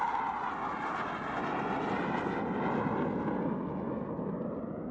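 Military jet making a low pass overhead: a loud jet roar whose pitch slides steadily down as it goes by and heads away, easing off a little near the end.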